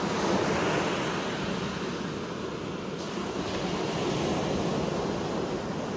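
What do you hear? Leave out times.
Surf breaking and washing up a sandy beach.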